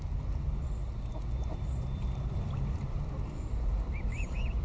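Wind buffeting the microphone as a steady low rumble, with a quick run of four or five short, high-pitched bird calls about four seconds in.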